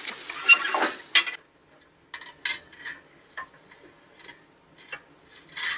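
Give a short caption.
Metal clanks and rattles of an artillery shell being handled and loaded into a gun's breech, with brief voices.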